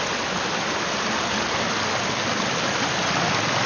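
Steady rushing of falling water from a waterfall, growing slightly louder.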